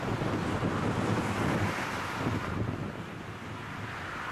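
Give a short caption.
The four CFM56 turbofans of an Airbus A340-300 running steadily as the airliner taxis and turns, their exhaust kicking up dust, with wind buffeting the microphone.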